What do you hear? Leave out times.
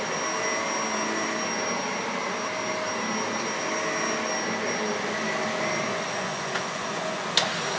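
AEG Electrolux Nimble bagless upright vacuum cleaner running steadily while vacuuming carpet.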